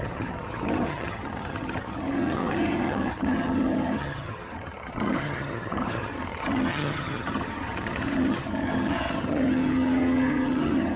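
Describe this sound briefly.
2024 KTM 150 XC-W TBI's single-cylinder two-stroke engine being ridden hard, its revs rising and falling over and over as the throttle is worked.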